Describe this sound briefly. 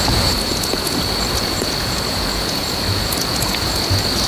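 Crickets trilling steadily and faintly, with a few soft clicks scattered through.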